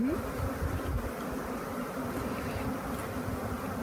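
Swarm of honeybees flying, a steady, low-level buzz.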